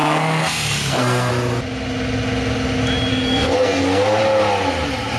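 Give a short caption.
Historic competition cars accelerating hard uphill past the listener one after another, among them an air-cooled Porsche 911 flat-six. Each engine's pitch climbs and drops again and again as the car revs through the gears.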